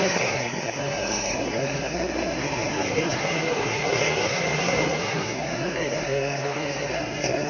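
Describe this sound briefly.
Daewoo BH115H city bus under way, its Voith automatic transmission whining loudly over the diesel engine.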